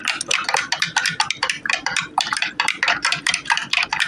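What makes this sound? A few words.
spoon stirring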